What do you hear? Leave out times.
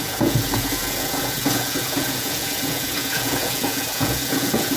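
Kitchen tap running steadily into a stainless-steel sink while plastic cups and containers are washed by hand, with a few sharp knocks as the items bump against the sink and each other.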